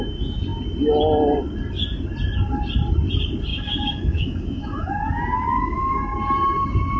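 Steady wind and water noise by the harbour, with a short low pitched honk about a second in and small birds chirping over the next few seconds. About five seconds in, a tone rises in pitch like a siren winding up and then holds steady.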